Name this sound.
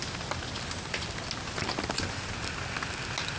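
wood fire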